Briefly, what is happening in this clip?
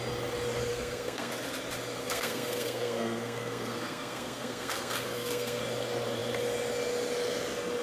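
Dirt Devil vacuum cleaner running over a rug, its motor humming steadily. Scattered crunchy crackles and clicks come through as the brush roll picks up small debris.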